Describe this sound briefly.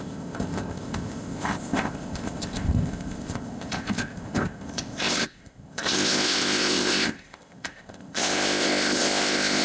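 Metal clinks and taps as bolts and nylock nuts are fitted into aluminium solar-panel tilt brackets.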